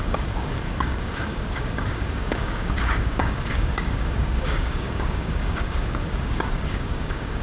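Tennis rally: racquets striking the ball and the ball bouncing on the court, heard as a string of faint sharp pops. The loudest pop comes about three and a half seconds in.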